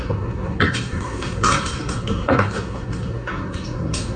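Metal spoons and chopsticks clinking against ceramic bowls and a pan during a meal: about five light clinks, roughly a second apart.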